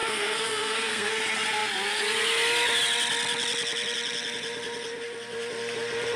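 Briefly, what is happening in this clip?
A stunt vehicle's engine revving hard up and down.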